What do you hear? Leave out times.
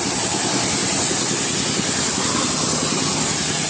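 Wet sandblasting rig at work: the engine of the air compressor runs steadily under the loud, continuous hiss of the water-and-sand jet from the blast nozzle.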